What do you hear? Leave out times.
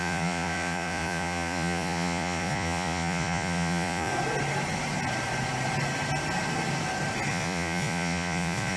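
A motor running steadily: a low hum that shifts slightly in pitch, with a constant high whine and an even hiss over it.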